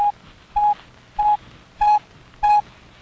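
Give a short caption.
Radio-telemetry receiver beeping with the pulsed signal from a dingo's tracking collar.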